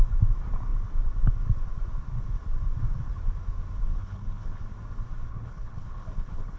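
Fast-flowing river riffle rushing past, with wind buffeting the microphone as a fluctuating low rumble. A faint knock about one and a half seconds in.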